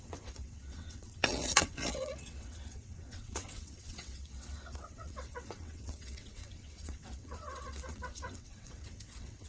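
Chickens clucking now and then, with a brief sharp clatter about one and a half seconds in.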